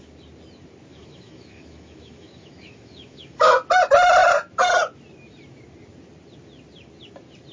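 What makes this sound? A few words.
rooster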